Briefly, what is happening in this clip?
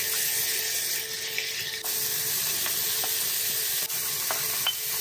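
Sliced pork with lotus root, onion and carrot sizzling in hot oil in a frying pan, with scattered clicks and knocks of chopsticks and a spatula stirring against the pan.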